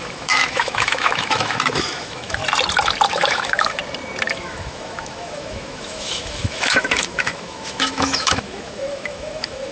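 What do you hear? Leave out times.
Thin raw potato slices being rinsed in a steel bowl of water and lifted out: water splashing and dripping in several short bursts.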